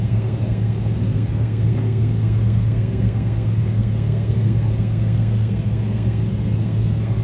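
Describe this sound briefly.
Steady cabin noise inside a Boeing 767-432(ER) moving slowly on the apron: a strong constant low hum under an even hiss of air.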